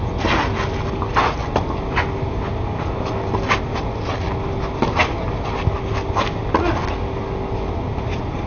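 Tennis balls struck by rackets in a rally on a clay court: a series of sharp pops, the loudest about a third of half a second in, with shoes scuffing and sliding on the clay between shots. A faint steady hum sits underneath.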